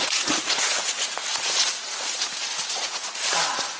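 A hiker's footsteps through dry silver grass: irregular soft crunches and rustles of stems brushing past.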